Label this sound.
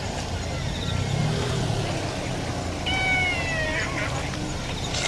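kitten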